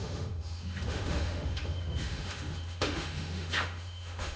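Large fibre-cement sheets being handled: scraping and sliding against each other, then a few sharp knocks in the second half, the loudest near the end.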